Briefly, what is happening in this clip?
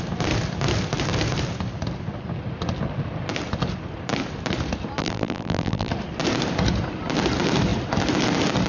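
Fireworks finale: aerial shells bursting in rapid succession, a dense, unbroken run of booms over a continuous low rumble.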